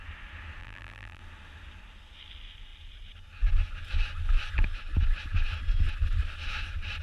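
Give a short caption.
Airflow rushing over the camera microphone in paragliding flight: a steady rush with a deep rumble.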